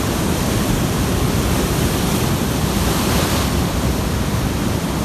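Ocean surf breaking and washing in as white foam, a steady rush whose hiss swells a little past halfway, with wind rumbling on the phone's microphone.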